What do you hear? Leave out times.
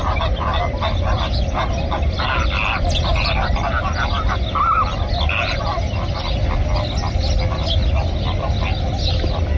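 A flock of flamingos calling: many overlapping goose-like honks and low grunting chatter, with a steady low rumble beneath.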